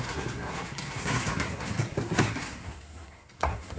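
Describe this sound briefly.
Wheeled canvas mail hamper cart, loaded with parcels, pushed across a tiled floor: its casters rumble and rattle.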